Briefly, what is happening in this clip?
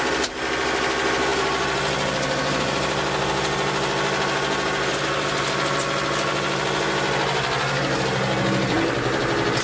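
Kubota tractor's diesel engine running steadily at about 1500 rpm while driving a tractor-mounted rotary snow blower that throws snow.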